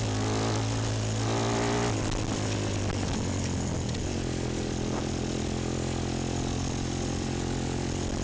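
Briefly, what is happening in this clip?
Bashan 250 quad's engine running under way, heard from the rider's seat, with the revs dipping and climbing back several times as the throttle is eased and reopened.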